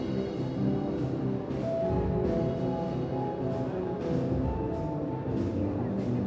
Vilnius, Shinkarenko jazz band
Shinkarenko jazz band at the international Vilnius Art11 fair opening